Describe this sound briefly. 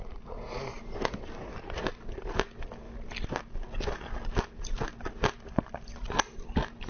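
Teeth biting and crunching through a block of ice coated in passion fruit pulp and seeds, chewing it with rapid, continuous crackling crunches.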